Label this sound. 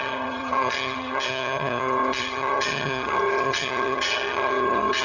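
church bell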